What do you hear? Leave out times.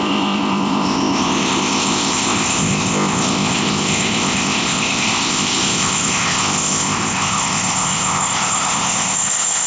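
Modified pulling tractor's engine running loud.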